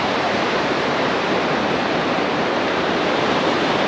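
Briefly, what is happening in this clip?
Surf breaking on a beach: a steady rushing noise with no separate wave crashes standing out.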